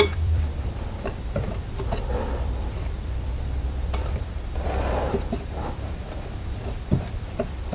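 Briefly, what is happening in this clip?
Whisk stirring dry pastry ingredients (flour, sugar, baking powder and orange zest) in a mixing bowl: faint soft swishes with a few light clicks against the bowl.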